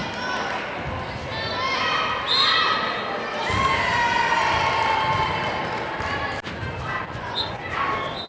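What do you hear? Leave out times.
Indoor volleyball rally: sharp thumps of the ball being served, passed and hit, with players' short shouted calls and background voices echoing through a large sports hall.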